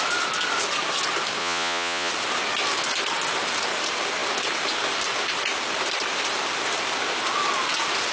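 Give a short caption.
Heavy rain falling during a thunderstorm, a steady hiss with individual drops ticking on a nearby surface.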